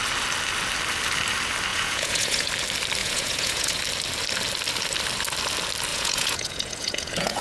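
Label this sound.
frying pan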